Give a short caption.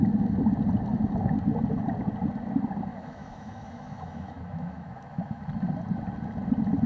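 Scuba diver breathing through a regulator, heard underwater.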